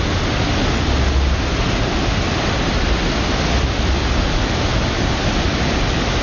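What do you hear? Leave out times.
Steady, loud rush of a fast mountain river running over gravel and rapids.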